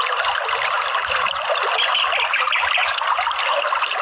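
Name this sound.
thrush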